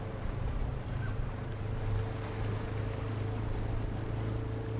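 Steady low engine drone with a thin steady whine above it, under a constant rushing noise.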